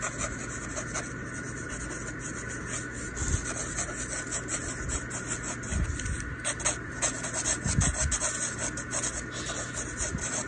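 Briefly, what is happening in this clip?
Pencil scratching on paper in short sketching strokes.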